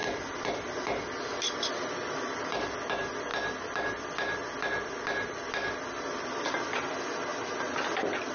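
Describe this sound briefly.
Forging hammer striking steel on an anvil.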